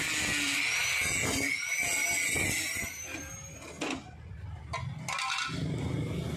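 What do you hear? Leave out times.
Electric angle grinder grinding the rusted sheet-steel floor panel of an old scooter, a steady high whine with grinding noise.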